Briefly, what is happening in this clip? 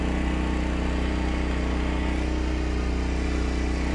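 A steady, unchanging engine-like drone with a deep rumble beneath it.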